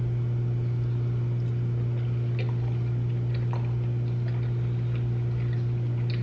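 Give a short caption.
A fork clinking and scraping lightly in a ceramic bowl of pasta a few times, over a steady low hum.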